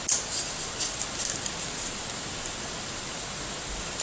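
Light handling clicks of a metal-shelled electrical plug being taken apart: one sharp click about a quarter second in, a few faint taps over the next couple of seconds, then a short run of quick clicks near the end.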